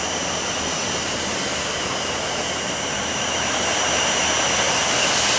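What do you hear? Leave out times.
Steady rushing background noise of a factory floor, from fans and machinery running.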